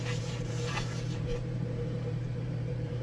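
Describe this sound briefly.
Cloth towel wiping a wet plastic 3D-printed part dry.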